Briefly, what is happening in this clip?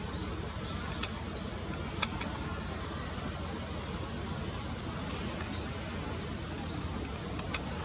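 Insects droning in a steady high tone.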